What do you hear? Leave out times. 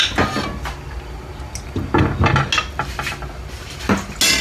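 Cookware clinks and knocks as a glass lid is set onto a non-stick frying pan.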